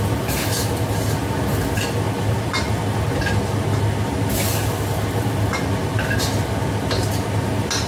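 Metal spatula scraping and tapping against a steel wok as stir-fried vegetables are scooped out onto a plate, with scattered clinks, over a steady low hum.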